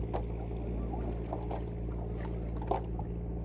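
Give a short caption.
Stand-up paddleboard being paddled: short irregular splashes and knocks of water against the board and paddle, over a steady low hum.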